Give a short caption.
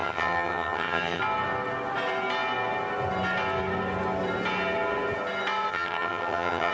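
Church bells pealing for a religious procession: several bells struck over and over, their tones ringing on and overlapping at a steady level.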